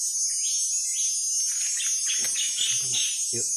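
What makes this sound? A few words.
insects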